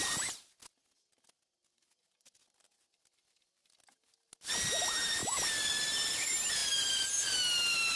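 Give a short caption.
Random orbital sander sanding a wooden bowtie inlay flush with the board, running in three bursts with a high whine whose pitch drifts downward as it works.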